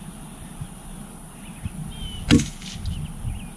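A single shot from a Vudoo V-22 bolt-action .22 Long Rifle rifle: one sharp crack about two seconds in.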